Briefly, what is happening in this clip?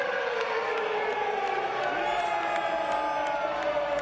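Air-raid siren played over a concert PA as the band's walk-on intro.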